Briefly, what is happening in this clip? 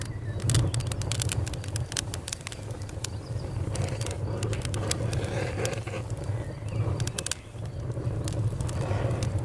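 Wood campfire crackling, with frequent sharp pops and snaps over a low, steady rumble. Birds call faintly in the background.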